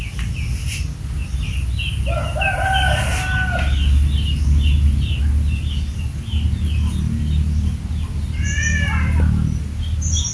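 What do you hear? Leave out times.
Roosters crowing several times, with small birds chirping in short high notes and a steady low rumble underneath.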